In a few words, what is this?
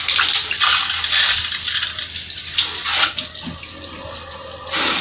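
bidet sprayer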